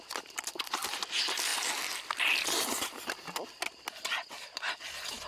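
Close-up eating sounds of roasted goose being eaten by hand: rapid, irregular wet lip-smacking and chewing clicks, with a stretch of louder hissy mouth noise about one to three seconds in.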